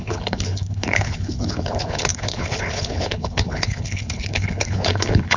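Close-miked mouth sounds of eating an Orion Choco Pie, a soft marshmallow-filled chocolate cake: chewing and biting with many short wet clicks, and a bite into the cake near the end.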